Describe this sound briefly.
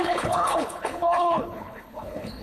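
A basketball bouncing on the hard court floor during play, with players and coaches shouting, the sound echoing in a large sports hall.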